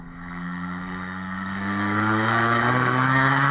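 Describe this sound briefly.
Exhaust of a Mk5 Golf GTI's turbocharged four-cylinder, running without a resonator or catalytic converter and with a 3-inch downpipe and the standard rear silencer, heard from the tailpipes while driving. The car pulls hard through the gears.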